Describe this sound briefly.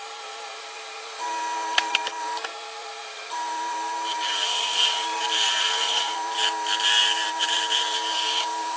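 Wood lathe motor running with a steady whine while a gouge cuts the spinning wooden bowl blank in hissing, scraping stretches.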